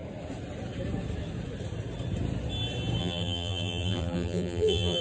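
Busy street background: a steady low traffic rumble with voices nearby, and a thin high-pitched tone heard twice, once about halfway through and again near the end.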